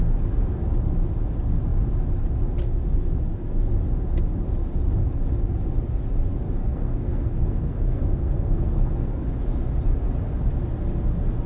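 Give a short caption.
Car driving at highway speed, around 100 km/h, heard from inside the cabin: a steady low rumble of tyre, road and engine noise, with a few faint clicks.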